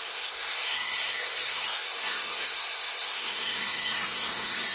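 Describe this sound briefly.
Electric angle grinder with a stone grinding disc running and grinding the rough edges off a piece of metal: a steady loud grinding hiss over a constant motor whine.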